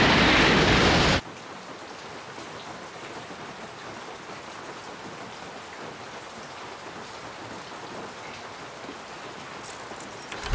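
Heavy storm rain: a loud rush of downpour that cuts off suddenly after about a second and a half, then a soft, steady patter of rain heard from indoors. A few faint clicks come near the end.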